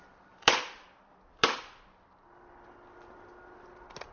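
Two sharp, heavy chopping blows onto a wooden stump, about a second apart, each ringing briefly.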